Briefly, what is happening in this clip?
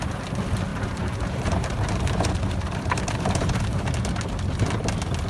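A vehicle moving slowly along a rough path: a steady low hum with constant small rattles and clicks from the body and tyres.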